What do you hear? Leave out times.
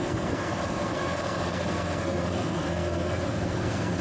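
Kubota DC93 Extra rice combine harvester running while cutting and threshing, a loud steady mechanical sound from its engine and machinery.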